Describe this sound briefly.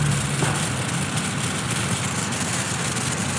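Black Cat Summer Rain ground fountain firework spraying sparks with a steady, loud hiss.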